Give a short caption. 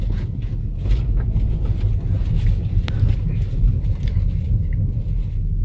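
Inside a car's cabin while it is driven slowly: a steady low rumble of engine and tyres, with scattered sharp clicks.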